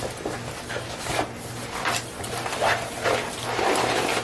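Diamond painting canvas rustling and crinkling as it is handled and rolled backwards to flatten it, with a couple of short sharp ticks about two seconds in.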